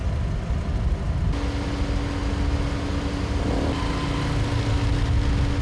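Outdoor road traffic rumble with a steady hum joining about a second in, growing louder near the end as a motorcycle approaches along the street.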